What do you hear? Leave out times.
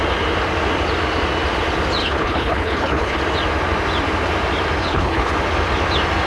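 Freight train behind diesel locomotives rolling slowly through a rail yard with a steady running noise.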